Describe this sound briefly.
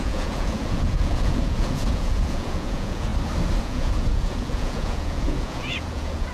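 Wind rumbling on the microphone in gusts, over the wash of the sea against the breakwater.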